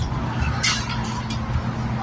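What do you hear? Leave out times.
Coins clinking as they are handled and fed one after another into a vending machine's coin slot: scattered short metallic clinks, over a steady low hum.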